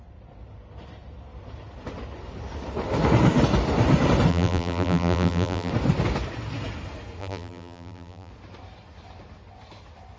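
JR Shikoku 2700 series diesel limited express train passing at speed. It builds up, is loudest from about three to six seconds in with rapid clatter of wheels over the rails, then fades away. A level-crossing warning bell rings faintly in a steady on-off pattern at the start and again near the end.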